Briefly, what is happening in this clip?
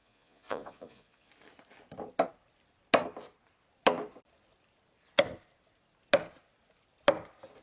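Wood being chopped by hand.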